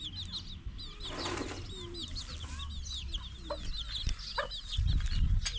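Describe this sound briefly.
Chickens clucking.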